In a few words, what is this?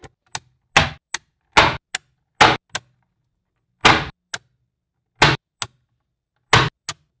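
magnetic balls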